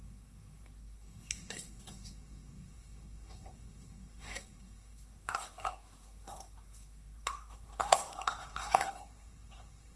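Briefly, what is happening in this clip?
Clear slime squishing and clicking as hands work it out of a clear plastic jar, with the jar's plastic crinkling.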